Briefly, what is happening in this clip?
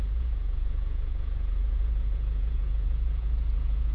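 Diesel engine of a GAZelle van started by the starter.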